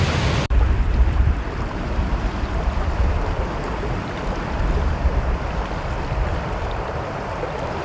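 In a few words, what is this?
river water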